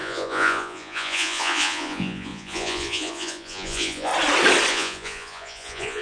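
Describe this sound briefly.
Feet wading through shallow cave-stream water, with irregular sloshing splashes.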